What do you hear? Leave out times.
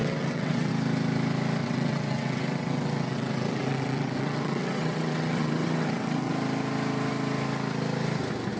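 Briggs & Stratton 12 hp single-cylinder engine on a Craftsman riding lawn tractor idling steadily just after a cold start, the engine still cold.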